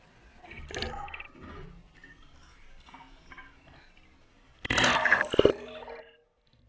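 Seawater lapping and splashing against a waterproof action camera held at the surface, with a loud splash about four and a half seconds in as the camera dips under, after which the sound turns muffled and quiet.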